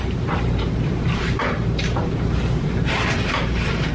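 Close-up chewing of taco, with scattered crisp crunches and clicks and a denser patch of crunching about three seconds in.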